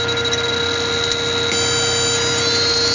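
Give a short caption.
Flyback transformer high-voltage supply running with a faint corona discharge at its output lead: a steady high-pitched whine over a low hum.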